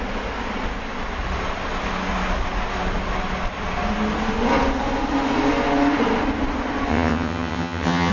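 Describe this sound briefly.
Car engine accelerating, heard from inside the cabin in a road tunnel.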